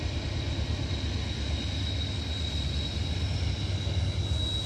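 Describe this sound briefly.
Norfolk Southern freight train climbing the grade on the Horseshoe Curve: diesel locomotives running with a low, steady rumble and a continuous high wheel squeal from the curve.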